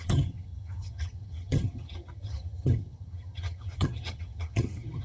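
Five sharp knocks, roughly a second apart, with lighter clicks between them.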